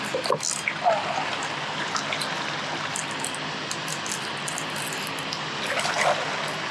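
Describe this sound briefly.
Steady rush of flowing river water.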